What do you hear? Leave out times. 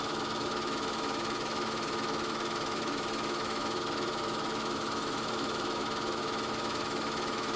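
8 mm film projector running: a steady mechanical whirr and clatter with a constant hum, unchanging throughout.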